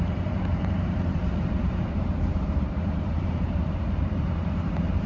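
Pickup truck carrying a camper, driving along a paved road, heard from inside the cab: a steady low rumble of engine and tyre noise.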